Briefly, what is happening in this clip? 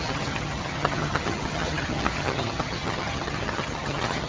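Steady rain falling on wet streets and surrounding surfaces: a continuous hiss with scattered individual drop ticks.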